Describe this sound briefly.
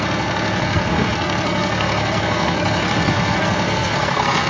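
New Holland 4010 tractor's diesel engine running steadily as its trailer is tipped to dump mud.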